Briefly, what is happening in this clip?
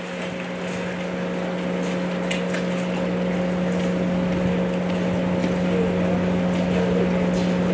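A steady low hum with a fainter higher tone over an even background hiss, with a few faint clicks.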